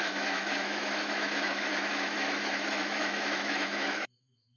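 Electric mixer grinder blending boiled jackfruit seeds with water, its motor running at a steady high speed. It starts just after the beginning and cuts off suddenly about four seconds in.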